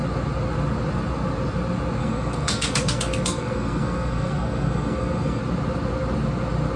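A quick run of about eight small ratcheting clicks, lasting about a second, from a small plastic makeup tube being worked in the hand, over a steady low room hum.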